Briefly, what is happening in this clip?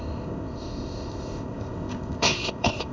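A person coughing.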